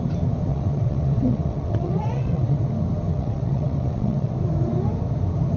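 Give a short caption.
House cats meowing for their dinner.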